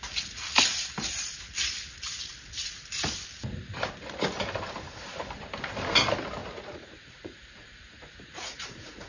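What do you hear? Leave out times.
Kitchen handling sounds: clinks, knocks and rustling of pots and utensils.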